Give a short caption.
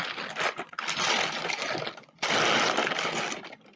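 Plastic mailing bag crinkling and rustling loudly as it is handled and a boxed item is pulled out of it.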